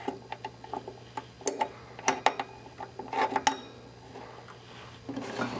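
Scattered small clicks and taps of Pangea Xtreme spade connectors and the amplifier's metal binding-post nuts being finger-tightened by hand, followed near the end by a short rustle as the speaker cable is handled.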